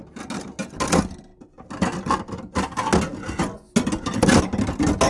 Sound effects > Objects / House appliances
FOODGware-Contact Mic Glass plates moving in the kichen cabin SoAM Sound of Solid and Gaseous Pt 1 Apartment
plate, clank, plates, dishes, kitchen